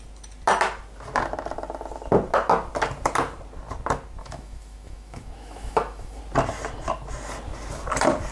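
Hard plastic toy parts clicking and knocking in an irregular run as the detachable arms of a Play-Doh Octopus playset are handled, taken off and set down on a tabletop.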